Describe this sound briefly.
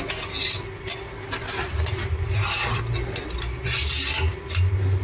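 Engine oil dipstick being handled and slid into its tube: several short rubbing scrapes and a few light clicks, faint.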